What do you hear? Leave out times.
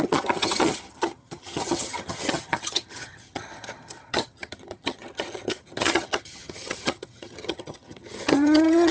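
Scissors snipping through the clear plastic window of a doll's cardboard box, with the plastic crinkling and clicking as it is cut and handled.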